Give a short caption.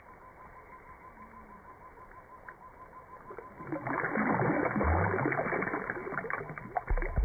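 A fish thrashing at the surface of shallow water.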